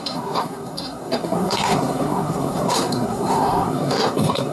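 Close-up eating sounds of a man taking miso soup with chopsticks from a bowl: scattered small clicks and a few short mouth sounds of sipping and chewing.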